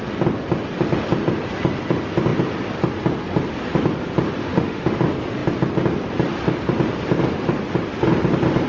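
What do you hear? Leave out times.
Aerial fireworks going off in a continuous barrage.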